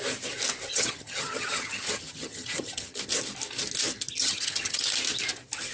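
Folded cloth rag rubbed in circles over cold wax on watercolour paper mounted on a birch panel, buffing off the excess wax: a faint, uneven run of rubbing strokes.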